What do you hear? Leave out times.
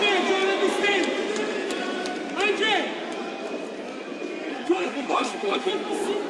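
Men's voices shouting and calling out over one another, with crowd noise beneath.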